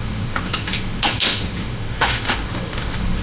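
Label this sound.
machine hum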